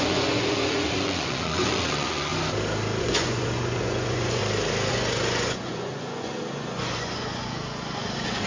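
Riding lawn mower's small engine running steadily, its level stepping down abruptly a couple of times, with a single sharp click about three seconds in.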